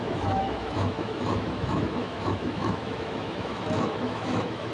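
Green-handled tailoring scissors cutting through folded checked cloth: a run of soft snips and blade rasps, about two or three a second.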